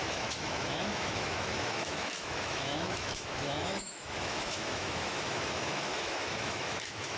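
Clear plastic wrapping crinkling, with small clicks and rattles, as a pair of stationary-bike pedals is handled and unwrapped, over a steady background hiss.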